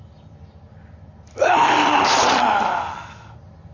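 A man's loud, breathy straining grunt as he flexes his legs, with his denim jeans ripping apart. It starts suddenly about one and a half seconds in and fades out over about two seconds.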